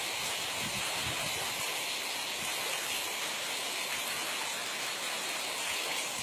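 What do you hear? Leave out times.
Steady rushing of a fast, muddy stream.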